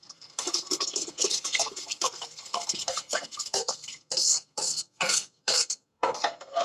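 Steel spoon scraping and clinking against a steel bowl as soaked rice is tipped out of it into a pressure cooker. It starts about half a second in and goes on as a run of irregular scrapes and knocks, several a second.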